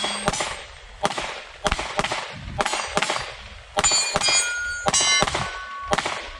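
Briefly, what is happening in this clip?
A long string of about two dozen 9mm pistol shots from a Glock 19 Gen 5, fired in quick pairs and triplets with short pauses, with a metallic ring trailing many of them.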